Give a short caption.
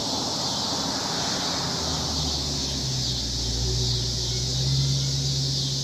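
Dodge Hellcat's supercharged V8 running out of sight.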